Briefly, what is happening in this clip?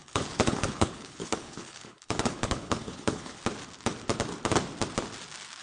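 Fireworks going off in a dense barrage: many sharp bangs and pops in quick succession with crackling in between.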